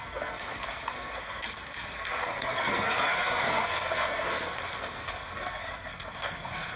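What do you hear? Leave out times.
Asian elephants wallowing in a pool of wet mud: continuous sloshing and splattering of mud and muddy water that swells and fades as they move.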